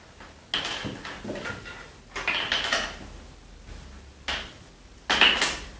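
Kittens' paws and claws skittering and scraping on a bare wooden plank floor as they play: four short scuffling bursts, the last the loudest.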